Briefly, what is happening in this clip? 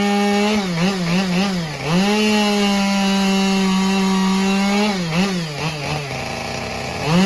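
Two-stroke chainsaw run at full throttle in long steady stretches, as when cutting through wood.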